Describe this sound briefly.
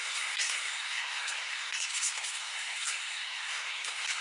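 Tools and small hardware clinking and knocking at irregular moments as they are picked up, sorted and set down, over a steady background hiss.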